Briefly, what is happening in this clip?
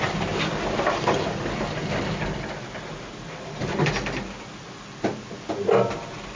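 Elevator sounds from a 1997 KONE Monospace machine-room-less traction lift, heard from inside the car.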